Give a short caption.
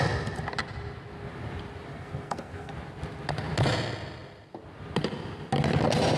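Irregular knocks, clicks and crackling.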